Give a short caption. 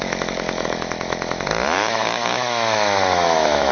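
John Deere 30 (Echo CS-302) two-stroke chainsaw running well.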